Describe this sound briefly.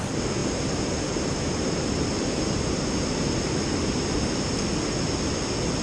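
Steady rushing of a rocky stream's rapids and small waterfall, an even roar of white water with no break.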